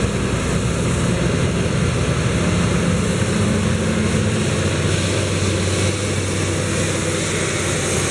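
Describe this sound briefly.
Large farm tractor engines running steadily, with a slow wavering low hum.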